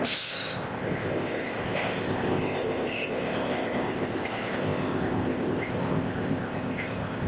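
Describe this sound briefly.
Double-stack intermodal container cars rolling past: the steady, loud noise of steel wheels on rail.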